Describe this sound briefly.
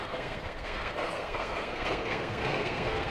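Heavily loaded motorcycle ridden over a rough, stony mountain road: engine and road noise with frequent rattles and knocks.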